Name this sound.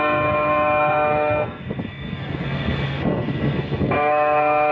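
ship horn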